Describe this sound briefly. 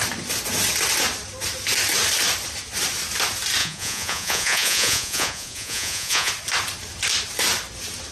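Irregular clicks, taps and rustles of a new bicycle being unpacked, with its cardboard and plastic packaging and loose parts being handled.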